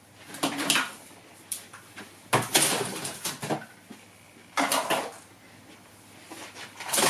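Toys and packaging being put into a cardboard box: four short bursts of rustling and knocking, with quiet gaps between.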